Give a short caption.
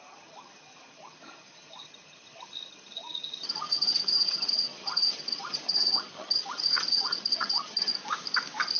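White-breasted waterhen (ruak-ruak) calling.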